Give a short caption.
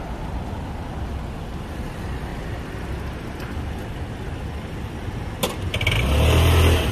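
Street traffic.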